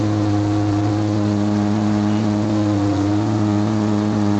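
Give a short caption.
Fairchild Metroliner's Garrett TPE331 turboprop engine and propeller droning steadily in descent, heard from inside the cabin beside the propeller.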